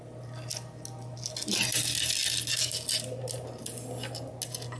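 Plastic beads clicking against each other and the tabletop as beaded cord is handled, with scattered single clicks and a dense rattle of clicks from about two seconds in lasting roughly a second.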